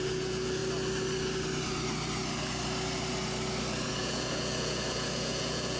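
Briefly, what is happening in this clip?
Bee vacuum's motor running steadily with a high whine, honeybees being sucked up through its hose.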